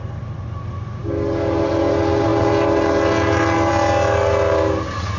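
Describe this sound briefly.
CSX freight diesel locomotive horn blowing the close of its grade-crossing signal: a blast, a brief pause.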